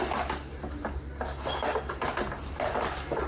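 Instant noodle cups being handled and set down on a glass-topped table: irregular light knocks and packaging rustles, the sharpest knock a little after one and a half seconds in.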